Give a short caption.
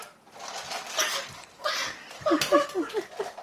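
Kitchen handling noises: a sharp knock a moment in, the loudest sound.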